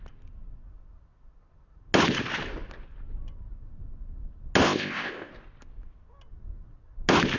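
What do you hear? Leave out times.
Soviet SKS semi-automatic rifle firing 7.62×39 rounds.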